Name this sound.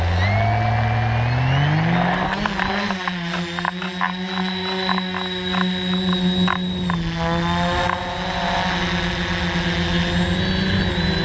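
drone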